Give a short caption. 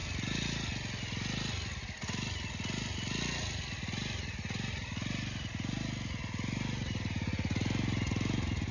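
Jawa 42 2.1 motorcycle's single-cylinder engine idling through its stock dual exhaust, a steady rapid exhaust beat.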